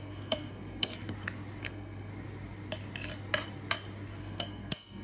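A metal spoon clinking against a bowl as raw fish ceviche is stirred: a dozen or so irregular taps, each with a short bright ring.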